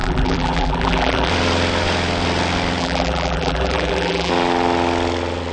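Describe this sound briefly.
Single-engine propeller bush plane of the STOL type flying low past at high power: a loud, steady engine-and-propeller drone.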